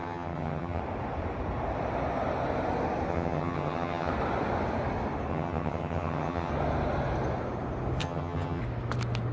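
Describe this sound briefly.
Steady low rumble of motor vehicles and street traffic, with a few faint clicks.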